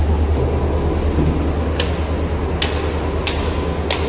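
Wall rocker switches on a classroom switchboard clicking four times, one after another, under two-thirds of a second to about three-quarters of a second apart, as the ceiling fans are switched on.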